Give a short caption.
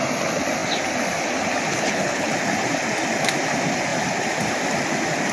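Shallow creek water running steadily over rocks and stones.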